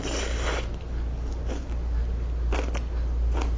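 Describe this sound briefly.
A person slurping strands of spaghetti aglio olio off a fork and chewing, in several short wet bursts.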